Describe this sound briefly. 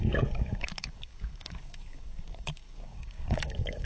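Underwater water noise picked up by a camera in its housing: muffled sloshing and gurgling with uneven swells, and many sharp clicks scattered irregularly throughout.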